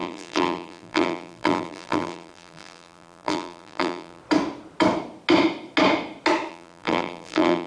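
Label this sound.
adze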